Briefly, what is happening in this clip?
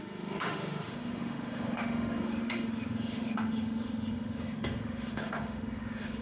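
Bricklaying hand tools knocking on bricks and mortar: about six sharp, separate clinks.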